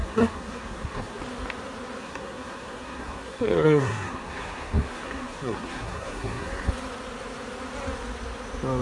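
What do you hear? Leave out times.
Honeybees buzzing over an open hive, a steady hum.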